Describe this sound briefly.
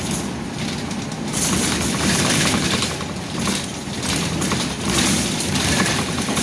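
Inside a moving city bus: the engine runs, the tyres and road make noise, and the body and fittings rattle quickly and constantly.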